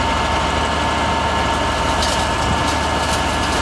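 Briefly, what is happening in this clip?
Grapple truck's diesel engine running, with a steady hydraulic whine as the dump body is raised.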